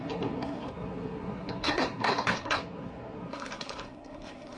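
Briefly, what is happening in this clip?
Restaurant kitchen work: scattered clinks and knocks of dishes and utensils over the steady hum of kitchen equipment.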